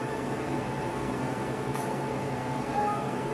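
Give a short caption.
IPL treatment machine humming steadily, its cooling fan running.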